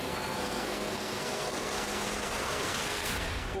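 Dramatic sound-design riser in a TV drama score: a dense whooshing swell over a sustained drone that builds and rises in pitch, then cuts off abruptly just before a man's voice.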